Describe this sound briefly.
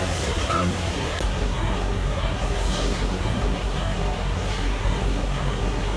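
Heavy diesel engine idling: a steady low rumble.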